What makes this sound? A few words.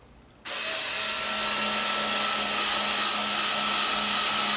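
power drill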